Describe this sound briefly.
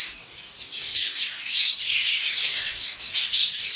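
A flock of budgerigars in a breeding colony, many chirping and chattering at once in a dense, continuous high twitter.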